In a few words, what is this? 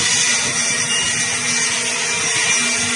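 circular saw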